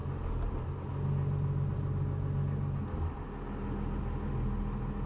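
Cummins 12-valve 6BT diesel in a 1973 Chevy C30 truck running under way, heard from inside the cab as a steady low drone. About three seconds in, the engine note drops and changes pitch.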